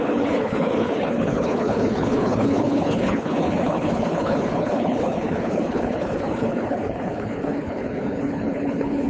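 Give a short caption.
Diesel engine of a JCB backhoe loader running steadily while the backhoe loads soil.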